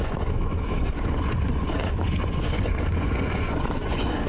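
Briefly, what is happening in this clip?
Strong wind blowing across the microphone: a loud, steady buffeting rumble.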